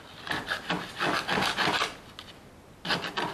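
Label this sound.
hand tool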